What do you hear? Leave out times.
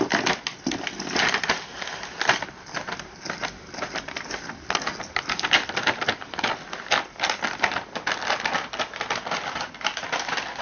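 A self-moving 'Cat in the Bag' toy crinkling and rustling its bag as it travels across a wooden floor.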